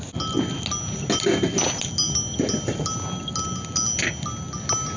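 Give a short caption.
Small livestock bells on sheep and goats clinking and ringing on and off.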